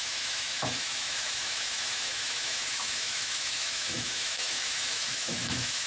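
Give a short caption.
Chopped peppers, onion, mushrooms and olives sautéing in oil in a frying pan: a steady sizzle, with a few soft knocks of a wooden spatula against the pan.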